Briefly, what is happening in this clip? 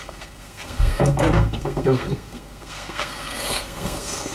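Household door sounds in another part of the house.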